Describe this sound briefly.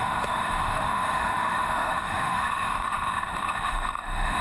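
Winged dirt-track modified race car's engine running hard at racing speed, heard from inside the open cockpit; a loud, continuous drone whose pitch rises and falls a little as the car goes round the track.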